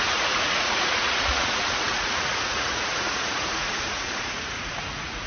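Water rushing down a sloping rock ledge in a small cascade, a steady hiss that fades somewhat over the last couple of seconds.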